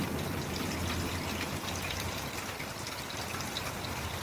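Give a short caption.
Steady rain during a thunderstorm, with many close drops ticking throughout.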